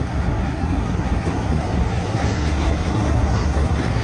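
Steady low rumble of background noise with no distinct event, and one short click near the end.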